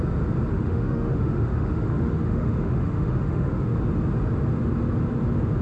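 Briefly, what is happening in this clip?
Steady in-flight cabin noise of an Airbus A320, heard from inside the cabin: a constant roar of engine and rushing air with a faint steady hum.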